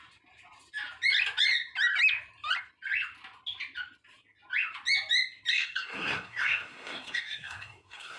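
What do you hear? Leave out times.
Young grey cockatiel, about three months old, chattering in a fast run of short chirps and whistled notes: an early attempt at learning to whistle.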